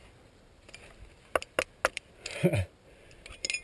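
Metal clinks of a climbing quickdraw's carabiners against an old ring piton in the rock as the climber clips it: three sharp clicks a little past the middle and a quick run of clinks near the end, with a brief voice sound between them.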